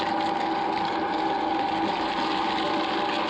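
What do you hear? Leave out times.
Twin-shaft shredder running with a steady mechanical drone, its interlocking cutters chewing through whole ears of corn in the husk.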